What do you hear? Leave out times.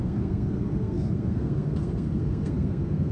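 Steady low drone of engine and airflow noise inside the cabin of a Boeing 787-10 airliner in flight.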